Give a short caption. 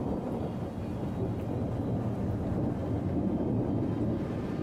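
Thunderstorm ambience.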